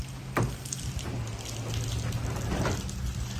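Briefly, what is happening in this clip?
Steady rain with water running and splashing onto wet pavement.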